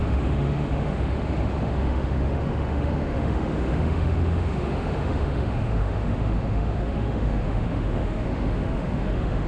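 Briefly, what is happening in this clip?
Steady city traffic noise with a heavy low rumble, heard from the upper deck of a Hong Kong double-decker tram that is standing still.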